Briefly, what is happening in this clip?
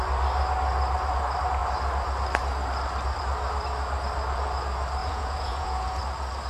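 Insects chirping in the woods: a steady, high, evenly pulsing trill. Beneath it runs a strong low rumble on the microphone that slowly fades.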